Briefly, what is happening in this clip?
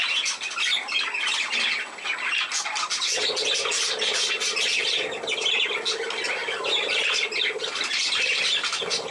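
Many budgerigars chattering and squawking continuously, a dense, unbroken twitter.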